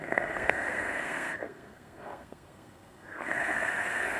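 Two draws on a Kennedy-clone rebuildable dripping atomizer with a 0.8-ohm kanthal coil, each about one and a half seconds: air hissing through the airflow holes with a steady whistle while the coil fires and sizzles. The first draw has a few crackles.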